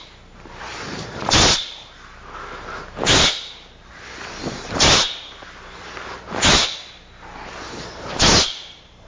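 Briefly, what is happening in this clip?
A Taekwon-Do uniform (dobok) swishing and snapping with each block of the Saju-Makgi four-direction blocking exercise.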